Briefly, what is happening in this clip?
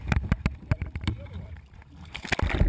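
Pool water splashing and rushing around a kayak as it capsizes and is rolled back upright with hand paddles, in several loud, irregular bursts of splashing. Between the bursts the sound turns dull and muffled while the microphone is underwater.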